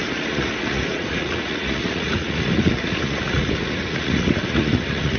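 Spinning reel being cranked steadily to bring in a hooked whiting, its soft winding whir over a steady low rumble.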